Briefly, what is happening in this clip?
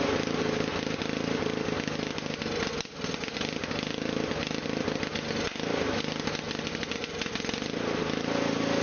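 Honda HS520 snowblower's single-cylinder four-stroke engine running steadily, back in running order after its gummed-up carburetor was cleaned with solvent.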